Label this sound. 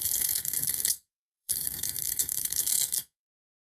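electrical discharge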